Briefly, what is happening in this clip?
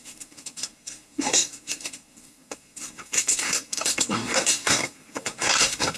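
Large plastic NECA ED-209 action figure being handled and posed: scattered light clicks of its plastic joints and parts.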